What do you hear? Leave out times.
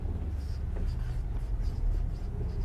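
Marker pen writing on a whiteboard: a series of short, irregular squeaky strokes of the felt tip against the board, over a low steady hum.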